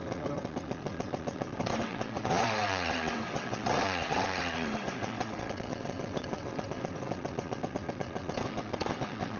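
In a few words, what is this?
paramotor engine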